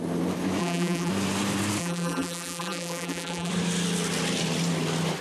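Race trucks' diesel engines running hard past the track, with a steady engine pitch under a thick haze of engine and tyre noise. A short click comes near the end.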